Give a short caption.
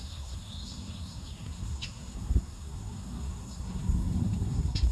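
Birds chirping and singing again and again over a steady low outdoor rumble, with a few faint scattered clicks.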